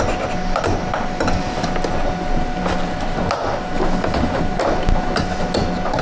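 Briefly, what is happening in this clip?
Screwdriver and pliers scraping and clicking against the metal flange and rubber seal of a washing machine heating element, prying to work a stuck element loose from the tub. Irregular clicks, knocks and scrapes.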